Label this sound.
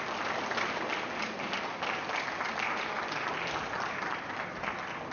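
applause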